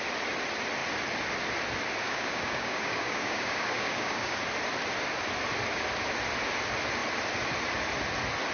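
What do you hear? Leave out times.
Heavy rain pouring down in a steady, dense hiss onto paving and carport roofs.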